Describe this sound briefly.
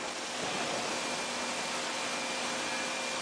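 Steady hissing rush of a radiator brass tank soldering machine and its gas torch flames, with a faint steady hum.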